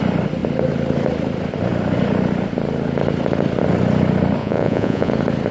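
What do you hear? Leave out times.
Domestic cat purring close up, a steady low rumble that swells and eases with its breaths.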